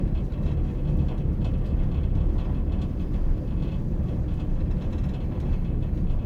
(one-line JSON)
{"title": "Somewhere between Tashkent and Bukhara, Uzbekistan - Night train, stopping and starting", "date": "2009-08-17 05:15:00", "description": "Night train, stopping and starting, juddering and shaking", "latitude": "39.98", "longitude": "67.44", "altitude": "703", "timezone": "Asia/Samarkand"}